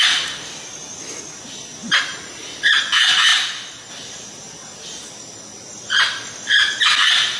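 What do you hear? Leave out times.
An Amazon parrot giving short, harsh squawks in quick clusters of two to five.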